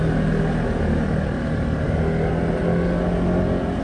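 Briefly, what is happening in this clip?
A motor vehicle's engine running close by and fading as it moves away.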